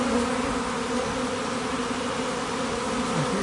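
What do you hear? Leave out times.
A swarm of honeybees buzzing: a steady drone of many wings, with single bees now and then flying close past, their hum briefly rising and falling in pitch.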